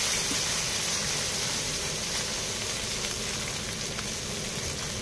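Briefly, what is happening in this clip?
Salmon pieces and fried eggs sizzling on a hot black griddle pan, with small spitting pops.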